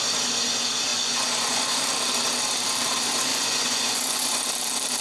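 Drill press running with a cutter taking a milling pass across a maple and ebony banjo bridge blank held in a jig. It is a steady machine hum with cutting noise, growing louder about a second in and again about four seconds in as the cut deepens.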